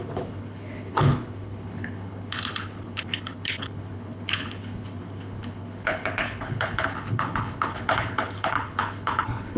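Small hard clicks and taps of a clear acrylic control plate and small screws being handled on a plywood speaker panel: one sharp click just under one and a half seconds in, a few scattered clicks after it, then a quick run of light clicks in the second half as the screws are set and driven.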